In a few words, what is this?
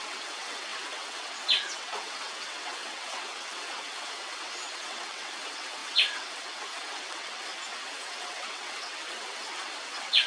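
bird call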